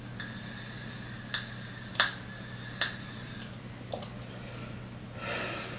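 Computer mouse clicking: a handful of sharp clicks, the loudest three under a second apart in the middle and a few lighter ones after, over a low steady hum. A faint steady high tone sounds under the first clicks, and a short breathy rush comes near the end.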